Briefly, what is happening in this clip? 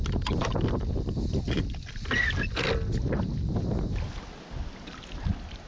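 Wind rumbling on the microphone aboard a small boat drifting with its electric motor dead, with a few sharp knocks and clatters of gear being handled.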